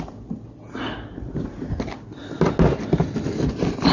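Rustling and scraping of hand-sewing a suitcase seam: thread drawn through the fabric as a knot is tied off, with a few light knocks about two and a half seconds in.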